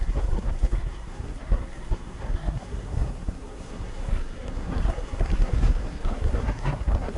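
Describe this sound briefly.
Wind buffeting the microphone of a motorcycle-mounted camera while riding, with the motorcycle's engine running underneath.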